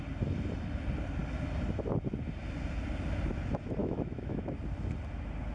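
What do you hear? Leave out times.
Diesel freight locomotives running as they approach at low speed, a steady low engine rumble.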